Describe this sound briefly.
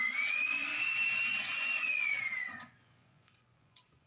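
Power drill motor whining at a high pitch, dipping briefly as if under load.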